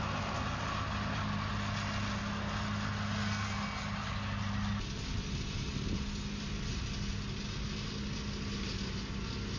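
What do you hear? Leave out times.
Tractor with a boom-arm mower running steadily.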